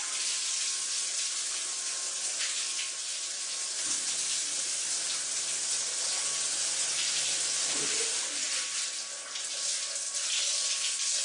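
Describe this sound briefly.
Water spraying and hissing in a tiled shower cubicle from a 'Human Wash' body-washing machine as its motorised rotating brush scrubs a man, with a steady thin whine over the water and a few soft knocks.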